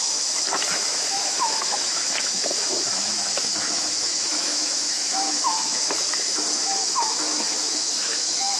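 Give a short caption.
Steady high-pitched drone of insects.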